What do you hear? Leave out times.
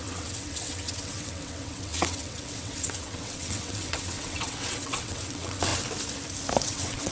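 Soft, scattered scraping, crumbling and ticking of dry potting soil and the rustle of dry garlic leaves as a small hand shovel digs around a plant in a planter box, over a steady low hum. A few sharper clicks stand out.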